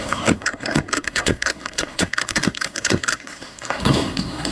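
Airsoft handguns firing a rapid, irregular volley of sharp cracking shots, about twenty in three seconds. The shooting stops about three seconds in and gives way to a faint steady hum.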